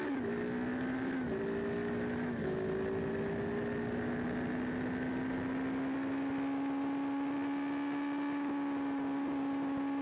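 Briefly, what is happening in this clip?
Sport motorcycle engine under track riding.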